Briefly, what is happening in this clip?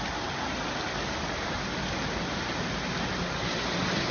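Belanger Freestyler rollover car wash running.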